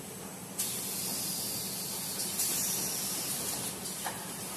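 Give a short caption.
Toilet paper roll packing machine running with a steady hum, its pneumatic cylinders venting compressed air in sudden hisses.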